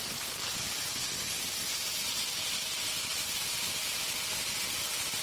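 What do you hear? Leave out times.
Bacon slices sizzling in a frying pan over a campfire.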